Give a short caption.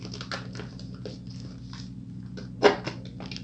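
Hands squeezing and rubbing thick soap lather, wet squelching and bubble crackle in irregular bursts, with a few louder squishes. A steady low hum runs underneath.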